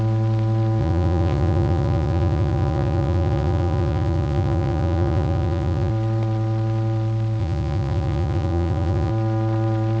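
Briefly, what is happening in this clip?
Steady low drone with a buzzy row of overtones, holding one pitch without change. It is the audible tone that drives a cymatics membrane, shaking iron particles into spiky figures.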